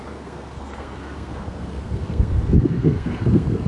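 Wind buffeting the microphone: a steady low rumble that turns into louder, irregular gusts over the second half.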